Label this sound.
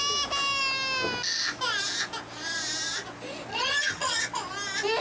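baby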